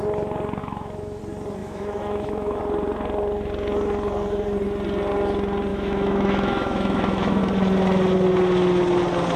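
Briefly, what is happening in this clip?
X-49A SpeedHawk compound helicopter flying past, its rotor and ducted tail propeller giving a rumble with a steady hum.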